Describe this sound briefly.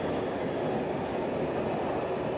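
Freight train's container wagons rolling past at close range: a steady, loud rumble and clatter of wheels on the rails.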